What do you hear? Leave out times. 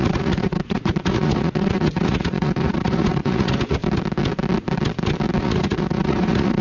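Fireworks finale fired from ground mortar racks at close range: a dense, unbroken barrage of shell launches and bangs, so rapid that the shots run together into one continuous din.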